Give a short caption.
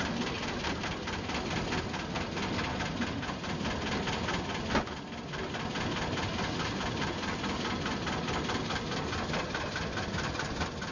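Engine of a small narrow-gauge locomotive running steadily while it pulls the train, with an even rapid beat.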